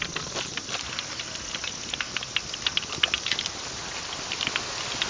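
Drained noodles frying in a wok of hot oil: a hiss of bubbling oil with many scattered crackles and pops, slowly growing louder.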